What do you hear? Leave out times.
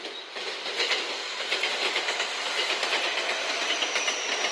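JR West 227 series three-car electric train running past, its wheels clattering over the rail joints in rapid clicks.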